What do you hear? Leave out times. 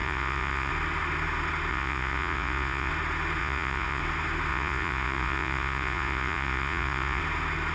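Single-engine light aircraft's piston engine and propeller running steadily in flight, heard from inside the cockpit along with the rush of air.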